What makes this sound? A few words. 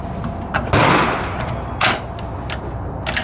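rifle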